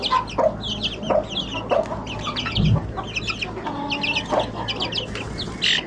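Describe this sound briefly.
Flock of poultry calling continuously: many short, high chirps and peeps mixed with lower clucking notes, a few of them louder and closer.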